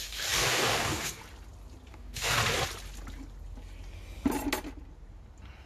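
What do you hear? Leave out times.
A bucket of water poured into a blocked drain manhole chamber clogged with congealed fat, splashing in three surges to flush and loosen the sludge.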